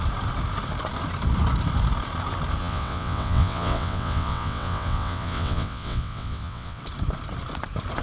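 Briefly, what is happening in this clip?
Enduro motorcycle engine running.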